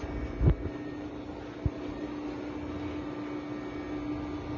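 A steady mechanical hum, with a single knock under a second in and a lighter click near two seconds.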